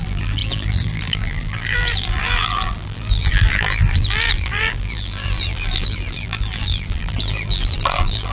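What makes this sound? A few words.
bird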